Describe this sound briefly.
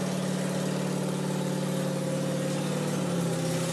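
Gravely 817 garden tractor's Onan CCKA twin-cylinder engine running steadily.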